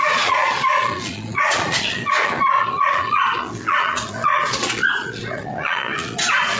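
A dog barking over and over, short pitched barks in quick, uneven succession.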